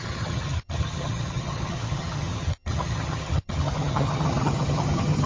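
Wind buffeting a phone microphone outdoors: a rough, gusty low rumble with steady hiss above it. The audio cuts out completely three times for an instant, about a half, two and a half and three and a half seconds in, the dropouts of a live stream.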